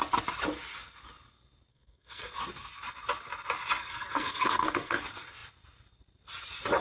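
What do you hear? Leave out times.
Paper pages of a large art book being turned and smoothed by hand: four bouts of rustling and sliding paper with short silences between.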